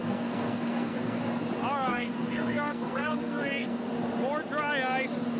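Machinery running steadily and loudly, with a constant hum. Voices are heard over it.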